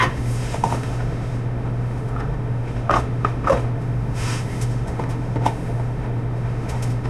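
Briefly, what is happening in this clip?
Hands opening a cardboard box of trading cards and sliding the cards out.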